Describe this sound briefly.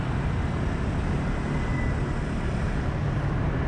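Steady rush of wind and road noise from riding along a busy city street, with traffic around.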